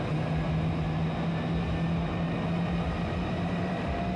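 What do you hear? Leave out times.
F-35 jet noise in flight, a steady loud rush with whining tones.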